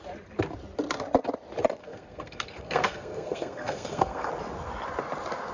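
Skateboard wheels rolling on a concrete skatepark surface, a steady rolling noise broken by several sharp clacks in the first two seconds and a few more later.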